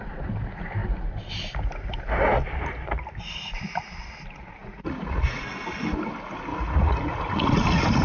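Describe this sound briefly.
Water heard through a GoPro's waterproof housing.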